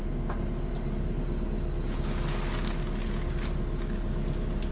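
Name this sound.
loader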